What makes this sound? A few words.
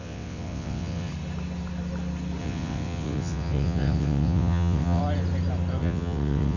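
car engine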